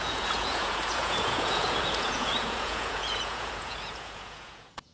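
Steady rushing water with a few faint, short high chirps over it, fading out over the last second or so and ending with a small click.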